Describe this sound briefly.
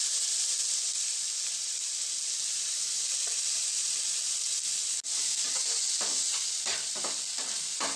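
Spinach purée sizzling as it fries in a hot nonstick frying pan.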